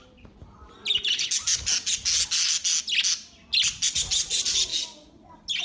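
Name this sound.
budgerigar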